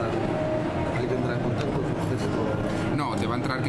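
Voices talking over a steady background rumble of a busy, noisy hall.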